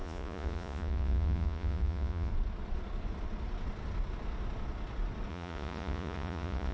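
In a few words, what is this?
traffic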